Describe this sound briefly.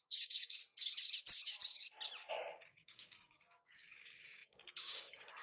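Male olive-backed sunbird singing in its cage.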